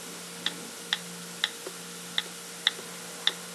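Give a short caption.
The iOS on-screen keyboard plays its key-click sound: about a dozen and a half short ticks at a typing pace, one for each key tapped as a word is typed.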